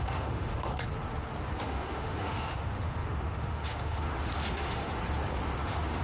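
A heavy tow truck's engine running steadily, with a scattering of sharp knocks over it.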